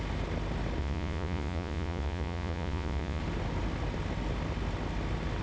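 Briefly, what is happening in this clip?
John Deere tractor's diesel engine running steadily at an even speed as the tractor drives over grass.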